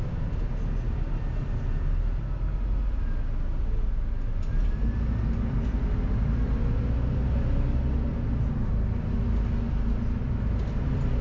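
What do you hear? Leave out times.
City bus engine and drivetrain running with a steady low rumble, heard inside the cabin from the rear seat.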